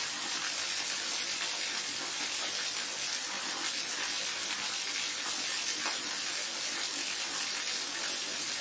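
Waterfall: a steady, unbroken rush of falling water, mostly a bright hiss with little deep rumble.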